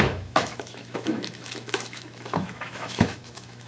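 Paper and cardboard packaging being handled: rustling sheets and a small cardboard box picked up and turned over, with a few light taps and knocks.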